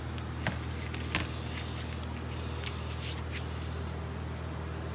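A steady low hum, with two light clicks in the first second and a half as tools are handled.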